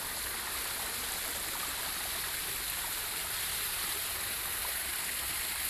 Tianmu 天母水管路古道, Shilin District - Trail
Trail, Stream, Cicadas, Sony PCM D50 + Soundman OKM II
Taipei City, Taiwan